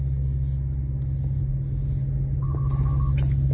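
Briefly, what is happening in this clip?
Leaf-collection truck's engine running, a steady low rumble heard from inside a car's cabin.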